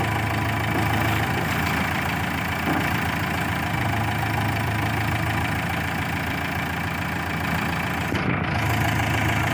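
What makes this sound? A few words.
backhoe loader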